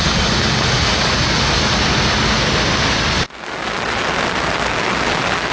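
A steady hiss cuts off abruptly about three seconds in. Then rain pattering on a surface fades in and grows steadily louder.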